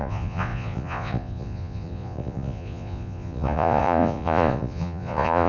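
Water splashing and sloshing in a shallow tray as hands scrub painted sewing machine bodies, in irregular bursts in the second half after faint scattered clicks.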